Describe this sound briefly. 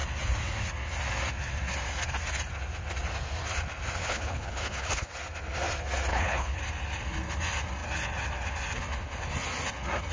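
Oxy-fuel cutting torch hissing steadily as it melts through a worn steel excavator-blade cutting edge, with constant crackling and popping of molten slag and sparks, over a low steady rumble. The cut is slow because dirt is packed behind the worn-down edge.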